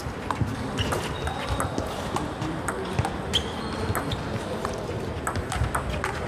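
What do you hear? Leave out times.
Table tennis ball clicking back and forth off the rackets and table in a doubles rally, a quick irregular run of sharp ticks.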